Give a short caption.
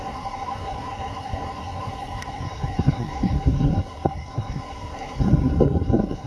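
Level crossing warning bell ringing steadily over a JR 251 series Super View Odoriko electric train moving past.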